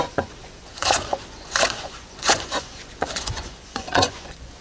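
Kitchen knife slicing green onions on a wooden cutting board: a series of crisp chops, unevenly spaced, roughly one every half second to a second.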